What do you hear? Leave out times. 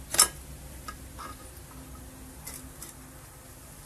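Light metallic clicks and taps from a homemade steel bar clamp, made from old engine valves, as its threaded screw is fitted and turned down by hand.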